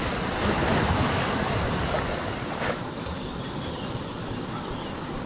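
Ocean surf: a wave breaks and washes in as a loud rush, then eases off to a quieter wash about two and a half seconds in.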